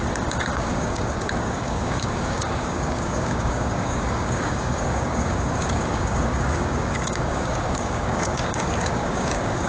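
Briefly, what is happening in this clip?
Two cats chewing dry kibble: scattered short, sharp crunches over a steady low outdoor background, with a thin, steady high insect trill.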